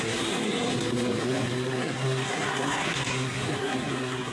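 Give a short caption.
O-scale model trams running on the layout: the small electric motors whir with a steady low hum over the running noise.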